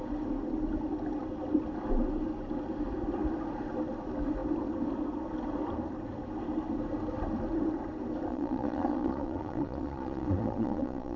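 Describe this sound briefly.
Muffled underwater pool noise picked up by a camera in its waterproof housing: a steady churning of water and bubbles from swimmers' strokes, with occasional dull knocks.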